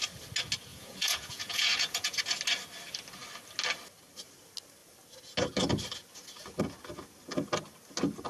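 Scattered small metallic clicks and taps as a copper grounding lug, bolt and star washers are handled and fitted onto a solar panel frame, with a few duller knocks about five seconds in.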